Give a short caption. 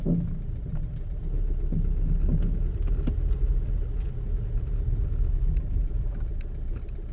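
Inside a car driving over a bumpy road.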